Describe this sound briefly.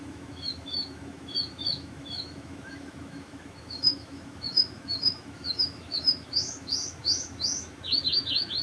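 A songbird singing at night: short phrases of quick, high chirps and trills, each note group repeated several times before it switches to a new one.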